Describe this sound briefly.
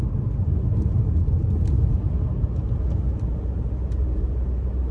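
Steady low rumble of a car's engine and road noise heard from inside the cabin while driving, swelling and easing a little with no sharp events.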